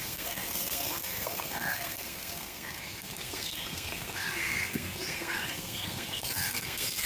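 Wooden spatula stirring chunks of raw mango cooking in jaggery in a clay pot, with a few soft knocks against the pot. Faint animal calls can be heard in the background, several times in the second half.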